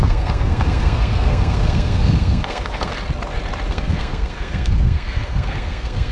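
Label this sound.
wind noise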